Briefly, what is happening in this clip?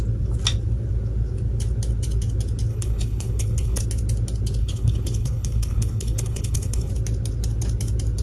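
Rapid, evenly spaced mechanical clicking over a steady low hum.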